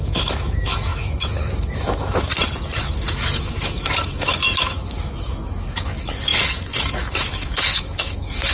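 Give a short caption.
Small hand hoe chopping into dry garden soil around bean plants.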